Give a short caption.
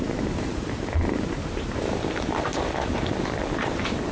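Cat purring steadily in slow swells while kittens nurse.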